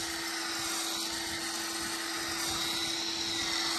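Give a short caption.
Electric 1800 PSI pressure washer running steadily, its motor and pump humming under the hiss of a foam cannon spraying soap foam onto a car.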